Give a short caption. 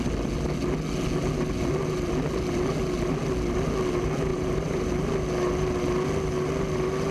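1980 Miss Budweiser unlimited hydroplane's Rolls-Royce Griffon V12 aero engine running hard on the water, heard from on board.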